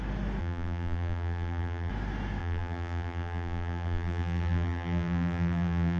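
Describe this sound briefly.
CrossCountry Voyager diesel multiple unit's underfloor diesel engines running at idle with a steady low drone.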